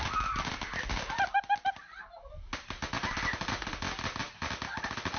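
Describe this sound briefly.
Ground firework fountain spraying sparks and crackling with dense, rapid pops.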